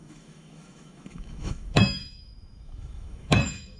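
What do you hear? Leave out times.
A hammer striking a new wheel stud into the flange of a 1965 Chevy El Camino rear axle shaft.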